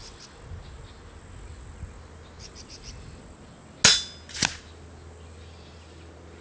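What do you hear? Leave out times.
An FX Impact X .25 PCP air rifle firing.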